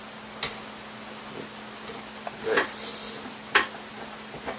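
Light clicks and a brief rustle of electrical wires being handled and pushed through a plastic wire guide: a click about half a second in, a short rustling patch near three seconds, and a sharper click just before four seconds, over a faint steady hum.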